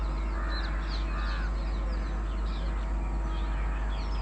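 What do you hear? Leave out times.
Outdoor birdsong: crows cawing now and then over many small birds chirping, against a steady background hum.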